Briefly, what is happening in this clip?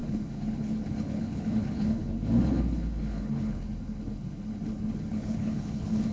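A few knocks and a short rustle.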